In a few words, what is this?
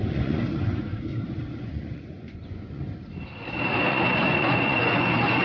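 diesel locomotive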